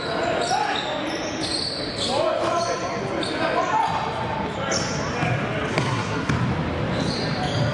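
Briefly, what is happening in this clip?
Live basketball game sound in a large gymnasium: a basketball bouncing on the wooden court among players' indistinct shouts and calls, all echoing in the hall.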